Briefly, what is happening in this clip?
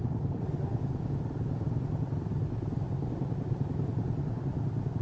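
Honda CRF single-cylinder four-stroke dirt bike engine idling steadily.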